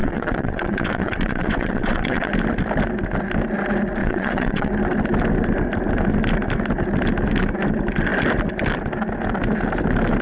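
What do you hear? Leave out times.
Mountain bike rolling along a dirt singletrack: a steady rumble of tyres on the trail and rattle of the bike, full of small knocks and clicks from the bumps.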